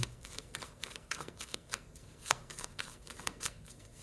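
Deck of tarot cards being shuffled by hand: a faint, irregular run of soft card clicks and flutters, with one sharper snap about halfway through.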